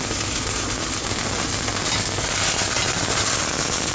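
Beef filet mignon steaks searing in hot oil in a stainless steel frying pan: a steady sizzle with fine crackling, a little louder from about halfway, as the seared crust forms on the underside.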